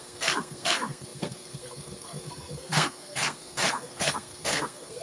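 Compressed-air blow gun fired in short blasts at a car's front brake disc and hub: two runs of quick hissing puffs, about two a second, four then five, with a pause of about two seconds between.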